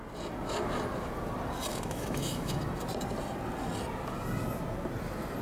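A wooden ruler being shifted against a whiteboard, giving a few light knocks and scrapes over a steady background noise.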